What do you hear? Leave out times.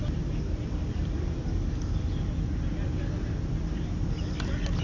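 Cricket net practice: several sharp cracks of a bat hitting a leather ball.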